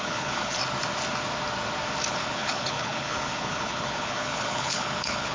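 Whittling knife cutting chips off a small wooden horse carving: a few faint short snaps, then three sharper ones close together near the end, over a steady room hum.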